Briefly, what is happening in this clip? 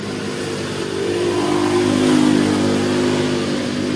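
A vehicle engine passing by.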